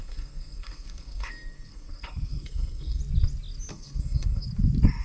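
Insects singing steadily in high, thin tones, with light clicks and rustling from red insulated wire being pulled off a coil and fed through a frame. A low rumble swells and is loudest about five seconds in.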